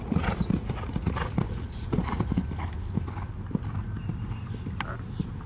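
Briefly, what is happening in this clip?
Horse's hoofbeats on a sand arena at the canter around the jumps.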